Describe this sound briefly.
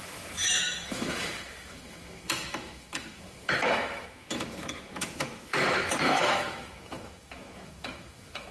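Wrench working the hydraulic hose fittings on a garden tractor's remote valve: a series of sharp metal clicks and clinks.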